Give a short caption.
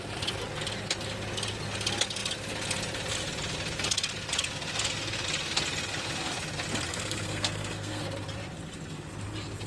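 Powertrac tractor's diesel engine running steadily under load, pulling a trolley heaped with soil through soft ground.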